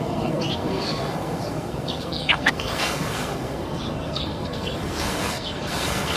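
Steady background hiss of outdoor ambience with faint, scattered bird chirps, a couple of sharper chirps about two and a half seconds in.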